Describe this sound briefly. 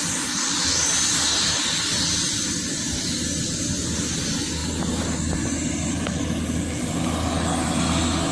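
N219 twin-turboprop aircraft's engines running as it taxis on the runway.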